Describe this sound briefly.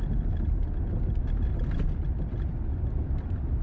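Car driving at road speed, heard from inside the cabin: a steady low rumble of engine and tyre noise, with a few brief clicks.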